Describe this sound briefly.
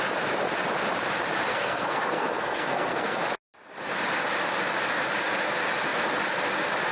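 Steady, loud rushing hiss of rain pouring onto flooded river water.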